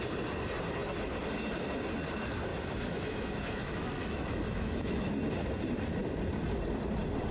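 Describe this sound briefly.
Passenger train running along the track, heard from on board.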